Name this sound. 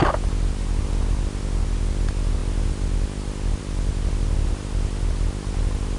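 airsoft gun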